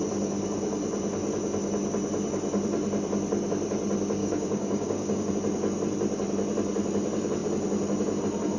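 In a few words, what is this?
washing machine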